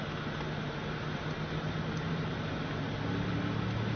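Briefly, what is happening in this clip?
Steady low hum of a car idling, heard from inside the cabin.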